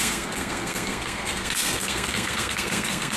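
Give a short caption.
Fast touch-typing on a ProDot computer keyboard: a continuous, irregular patter of key clicks, with a few louder clacks scattered through.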